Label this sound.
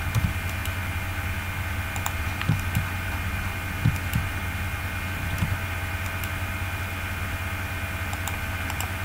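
computer mouse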